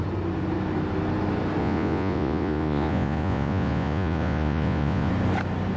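An engine running steadily at a constant speed, a low even hum, with one sharp click about five and a half seconds in.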